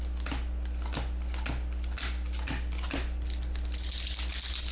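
Trading cards being handled and sorted by hand, with soft ticks about twice a second, then from about four seconds in the crinkle of a foil card pack being handled and torn open. A steady low hum runs underneath.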